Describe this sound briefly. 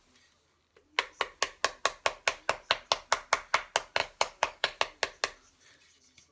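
Rubber mallet tapping edge trim into the edge of a wooden furniture panel.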